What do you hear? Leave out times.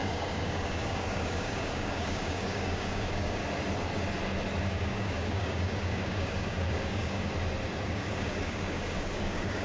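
Fujisan View Express electric train of the Fujikyu Railway running past close by: a steady noise of wheels on rails and passing carriages.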